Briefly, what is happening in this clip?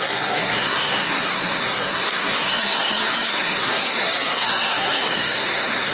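Several electric model trains running on a layout: a steady whirring rumble of motors and wheels on track.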